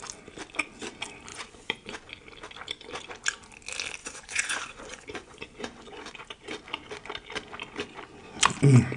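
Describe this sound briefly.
Close-miked chewing of crispy breaded fried shrimp: irregular crisp crunches.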